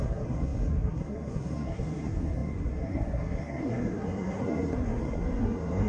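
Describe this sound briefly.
Boat motor running under way.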